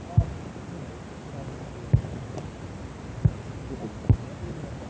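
A volleyball being struck four times in a beach volleyball rally: short, dull thumps of hands and forearms on the ball, each a second or two apart.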